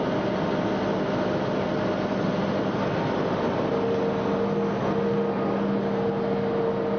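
Engine of a Kubota compact track loader running steadily as it works beside a sawmill, an even mechanical drone with a steady hum; a second, higher tone joins about halfway through.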